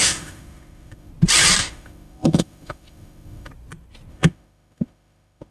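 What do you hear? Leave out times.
Handling noises from gloved hands working inside an opened laptop.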